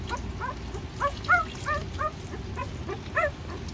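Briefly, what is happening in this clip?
Newborn Jindo puppies squeaking and whimpering as they nurse.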